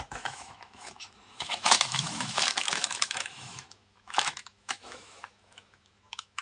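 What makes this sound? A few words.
plastic wrapper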